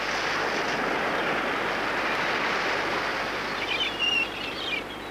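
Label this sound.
waves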